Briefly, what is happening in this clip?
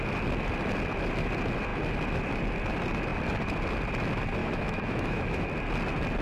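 A vehicle's engine running steadily at cruising speed as it travels along a gravel road, with a thin, steady high whine over the rumble and road noise.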